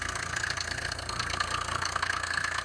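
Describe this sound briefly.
1988 Mercedes-Benz G-Class W460 300 TD turbodiesel engine idling steadily.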